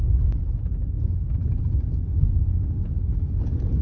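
Low, steady rumble of a car driving, its road and engine noise heard from inside the cabin, with a few faint knocks.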